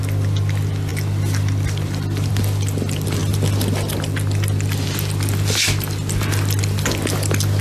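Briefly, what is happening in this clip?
Two cats chewing wet food from bowls: faint, irregular smacking and clicking over a steady low hum.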